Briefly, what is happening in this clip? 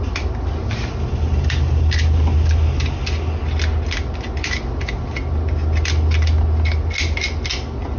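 A kitchen knife scraping and clicking against a blue crab's shell as its guts are scraped out: many short, irregular clicks and scrapes. A steady low hum runs underneath.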